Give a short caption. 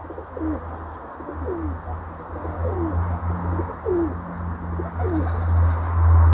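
Domestic pigeons cooing over and over in the loft, many short gliding coos overlapping.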